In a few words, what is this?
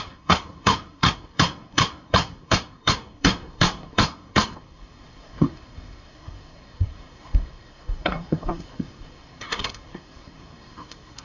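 hammer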